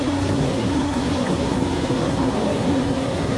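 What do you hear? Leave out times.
A 1993 Jeep Grand Cherokee's 4.0-litre inline-six idling steadily, run after a fuel rail connector repair.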